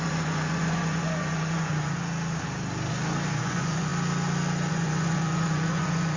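Engine of a portable band sawmill running steadily, its pitch dipping and wavering briefly between about one and a half and three and a half seconds in before settling back to a steady note.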